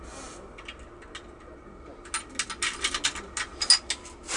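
Irregular metal clicks and clinks, several a second, starting about two seconds in, as a steel snapping tool is worked into the keyway of a euro lock cylinder.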